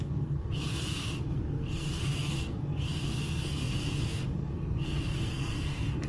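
Vape mod fired at 60 watts on a freshly wicked new coil and drawn on: a faint hiss of air and vapour in four stretches of about a second each.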